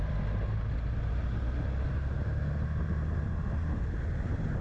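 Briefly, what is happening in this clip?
Motorcycle engine running at road speed, its note stepping up and down with the throttle, under steady wind noise on the microphone.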